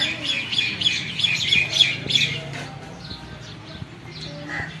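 Small birds chirping: a fast, busy flurry of short high chirps for the first two and a half seconds, then scattered single chirps.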